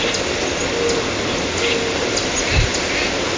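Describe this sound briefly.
Outdoor wetland ambience: a steady hiss.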